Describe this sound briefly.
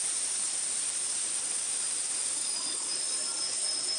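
Electric welding arc.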